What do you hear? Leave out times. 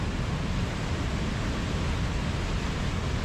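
Fast mountain river rushing over white-water rapids: a steady, even rush of water.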